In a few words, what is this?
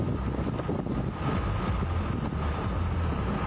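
siren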